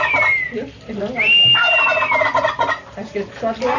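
Domestic turkey tom gobbling twice: a rattling gobble that ends about a second in, then a second full gobble starting about one and a half seconds in, each opening with a high note.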